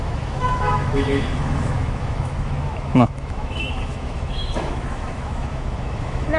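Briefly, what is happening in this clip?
Steady low rumble of vehicle engines and traffic.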